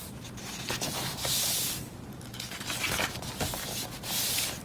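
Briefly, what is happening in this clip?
Thin pages of a Hobonichi Day-Free A5 planner being handled and turned by hand: faint, irregular paper rustles and soft taps.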